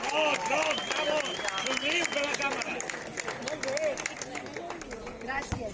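Audience clapping, mixed with the chatter of several voices.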